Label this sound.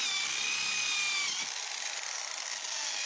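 power drill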